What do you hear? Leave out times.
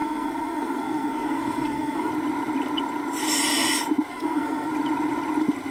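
Underwater sound through a diving camera.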